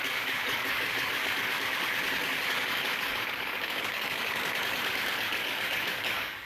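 Kabuki tsuke: wooden clappers beaten against a wooden board in a fast, even roll of sharp clacks, which thins out and fades near the end.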